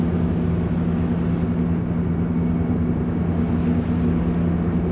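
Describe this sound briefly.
Steady drone of a fishing trawler's diesel engine and deck machinery.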